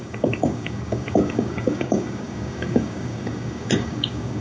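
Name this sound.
stylus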